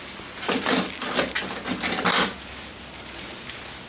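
Metal fly-tying tools clinking and rattling as they are picked up and handled: a cluster of light clicks and jingles over about two seconds, loudest near the end of the cluster.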